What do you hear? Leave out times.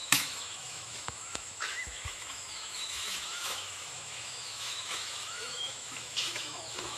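Outdoor ambience of a steady high insect drone with many short, repeated bird chirps. A few sharp clicks or snaps.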